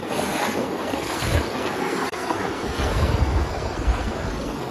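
Steady rush of a fast, shallow, rocky stream, with wind buffeting the microphone as a low rumble near the middle.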